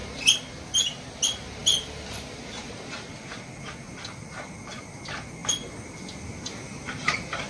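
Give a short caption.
Metal-on-plastic clicking and clatter from hand work on a brush cutter.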